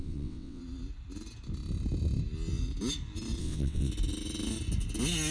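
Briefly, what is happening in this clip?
Small two-stroke dirt bike engine running under a low rumble.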